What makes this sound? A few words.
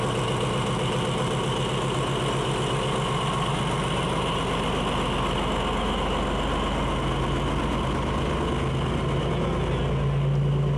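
diesel locomotive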